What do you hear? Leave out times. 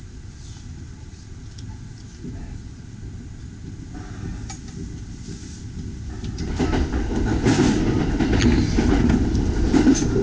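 A local train heard from inside the driver's cab, running along the track.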